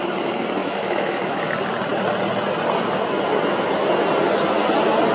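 Heavy diesel engines of a Vögele road paver and the tipper truck feeding it, running steadily and growing gradually a little louder.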